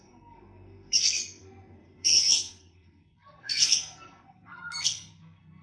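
Caged lovebird giving four short, shrill calls spaced a second or so apart.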